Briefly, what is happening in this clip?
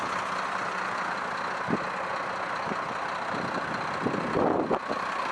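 Mercedes-Benz Atego 1624 truck's diesel engine idling steadily.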